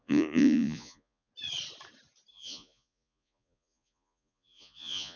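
Pet birds calling in short separate bursts: a few quick chirps, each a falling note, and one louder, harsher, lower-pitched call about half a second in.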